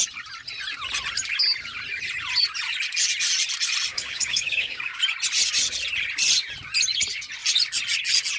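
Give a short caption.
A group of budgerigars chirping, chattering and squawking without pause, many calls overlapping. A few brief low rumbles come in under the calls.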